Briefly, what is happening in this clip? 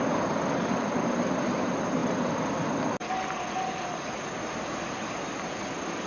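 Distant green JR 201 series electric commuter train crossing a river bridge.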